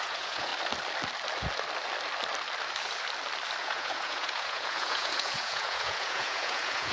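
Steady rain falling, an even hiss, with a few low thuds, one about a second in and a sharper one near the end.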